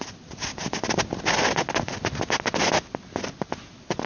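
Tabby cat licking its own fur: a quick run of rasping licks from about half a second in, densest in the middle, then a few single licks near the end.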